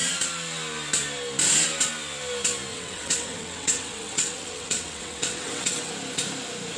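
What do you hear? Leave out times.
Vespa Super scooter's two-stroke single-cylinder engine running through an aftermarket BigBox exhaust and being revved.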